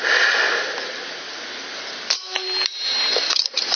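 A single sharp shot from a Benjamin Bulldog .357 big-bore PCP air rifle a little over two seconds in, followed by a short ringing tone about half a second long. A soft hiss comes before it, and several small clicks and knocks follow it.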